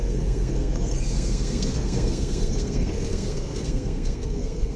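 Steady low rumble of a car driving.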